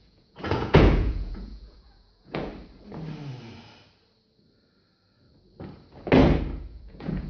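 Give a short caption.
A clean and jerk of a 105 kg barbell with rubber bumper plates.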